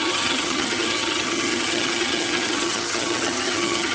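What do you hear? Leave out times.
Power sanding of a wood and epoxy resin surface with a motor-driven sanding disc.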